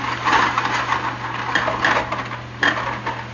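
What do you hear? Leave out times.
Spoon stirring sliced mushrooms in a stainless steel pot.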